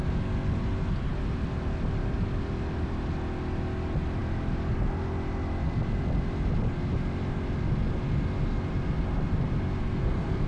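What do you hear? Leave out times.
Wind buffeting the microphone of a motorcycle cruising at steady speed, with the engine's faint, even hum underneath.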